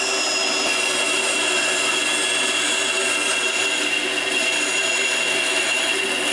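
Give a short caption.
A handheld circular saw cutting a wood board.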